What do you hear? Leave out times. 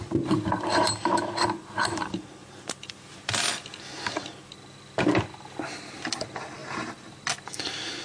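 Clicks, clinks and short scrapes of metal as an opened brass Master Lock Fortress padlock is loosened from a small bench vise and handled, with many sharp separate clicks and a few brief rattling spells.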